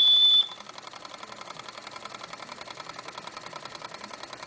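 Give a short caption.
Old model stationary steam engine running with a fast, even chuffing.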